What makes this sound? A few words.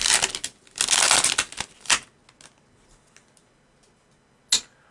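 card pack wrapper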